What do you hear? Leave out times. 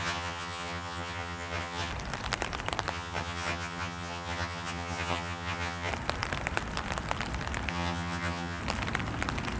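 Cessna Citation XLS's twin turbofan engines at takeoff thrust, heard from behind as the jet climbs away.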